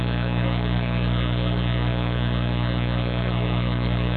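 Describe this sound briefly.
Steady electrical hum with many even overtones and no change in level or pitch.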